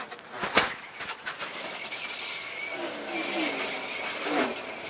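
Onboard-camera audio from a NASCAR stock car at speed: a rushing, noisy din with one sharp crack about half a second in.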